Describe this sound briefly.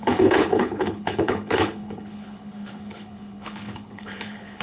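Personal blender's plastic cup being flipped and fitted onto its motor base.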